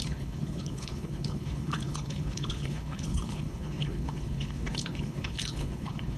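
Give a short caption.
A person chewing French fries: soft, irregular little clicks and smacks of chewing over a steady low hum.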